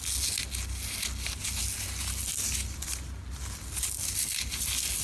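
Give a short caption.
Dry, unsoaked floral foam chunks crushed between the fingers: a crisp crunching and crackling that comes in waves.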